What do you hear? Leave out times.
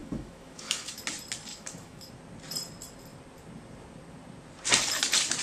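Metal tag on a pug puppy's collar jangling in short bursts as the dog moves.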